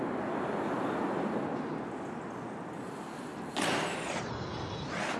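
Subway train running across the bridge overhead, a steady rumbling rush, with a sudden louder surge of noise about three and a half seconds in.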